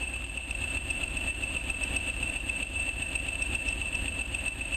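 Steady low rumble of a train on the move along the track, with a constant thin high whine over it and a few faint ticks.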